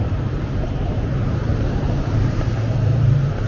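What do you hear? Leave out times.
City street traffic.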